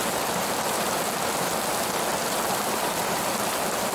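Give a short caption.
Steady rain falling on tree leaves: an even, unbroken hiss of many small drops.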